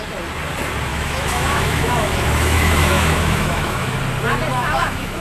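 A car drives past close by, its engine and tyre noise swelling to a peak about two and a half seconds in and then fading, with bits of people talking near the end.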